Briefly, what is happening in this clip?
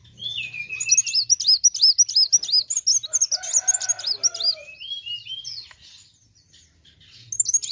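A sunbird singing.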